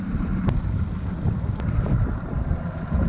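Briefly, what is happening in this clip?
Boat's outboard motor running steadily at trolling speed, with wind buffeting the microphone.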